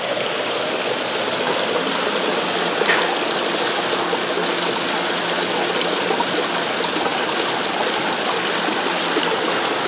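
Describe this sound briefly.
Small stream of water running over rocks among ferns.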